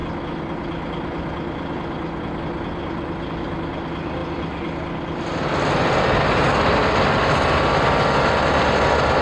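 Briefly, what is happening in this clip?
Heavy-haulage lorry diesel engines running steadily.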